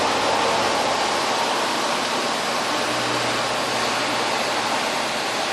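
Steady, fan-like hiss of room noise, with a faint low hum briefly in the middle.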